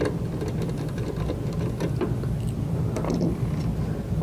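Light, scattered clicks and taps of a 2.5 mm hex screwdriver working small screws out of a cable tie dispenser's faceplate, with a couple of sharper clicks near the end as the faceplate is gripped, over a low steady hum.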